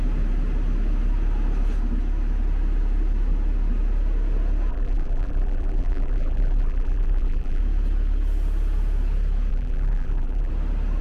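Steady low rumble of street traffic at a tram stop, with a short high squeal right at the end.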